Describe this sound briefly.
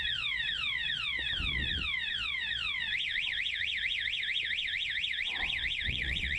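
Spy 5000M motorcycle alarm siren going off in full alarm mode and cycling through its tones.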